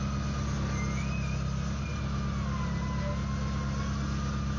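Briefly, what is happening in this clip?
Roll-off container truck's hydraulic hoist and winch pulling a dumpster up onto the tilted bed: the truck engine runs steadily under a wavering whine, its note changing a few times as the load comes up.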